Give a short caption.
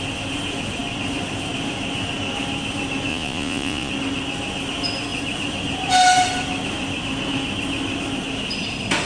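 Overhead grab crane and waste-plant machinery running steadily, with a high whine over a low hum.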